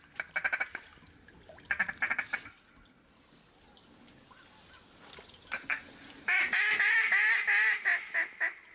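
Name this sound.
duck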